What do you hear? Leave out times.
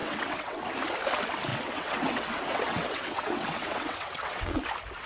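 Shallow river water rushing and splashing around a child's feet as he wades through the stream.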